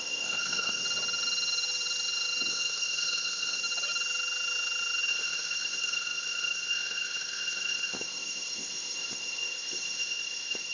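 Flexible-shaft rotary tool running with a steady high whine as its burr grinds a steel knife blank; it stops abruptly near the end.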